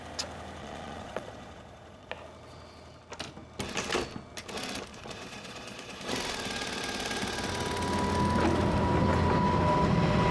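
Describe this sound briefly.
Scattered clicks and a short cluster of knocks.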